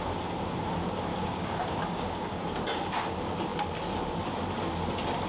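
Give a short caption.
Commercial kitchen ambience.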